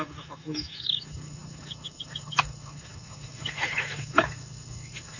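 Steady high-pitched chirring of insects, with a few faint bird chirps over it in the first half.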